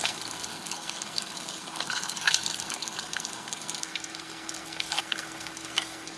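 Small horse mackerel deep-frying in oil in a saucepan: a steady sizzle with scattered pops and crackles.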